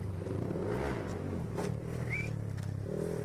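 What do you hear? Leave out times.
Yamaha R15's 155 cc single-cylinder motorcycle engine revving hard, its pitch climbing and dropping several times as the rider accelerates and shifts. Part of this is inside a long covered tunnel, where the exhaust sound is different.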